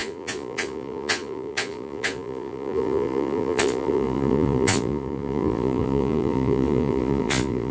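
Hand hammer striking a hot railroad spike on an anvil: sharp blows about three a second, slowing to two single blows in the middle before the quick rhythm resumes near the end. A steady low rushing noise runs underneath, louder mid-way.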